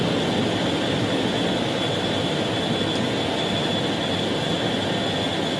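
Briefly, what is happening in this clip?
B-52 Stratofortress jet engines heard from inside the cockpit during the takeoff roll: a loud, steady engine noise with a thin high whine, easing slowly in level.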